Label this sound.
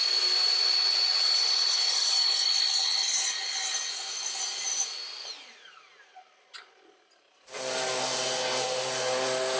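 miter saw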